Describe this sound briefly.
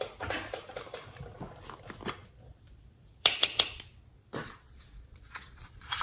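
Small plastic novelty containers being clicked open and handled, with glitter and sequins shaken and tapped out of them into a glass bowl: an irregular string of plastic clicks, knocks and gritty rustling.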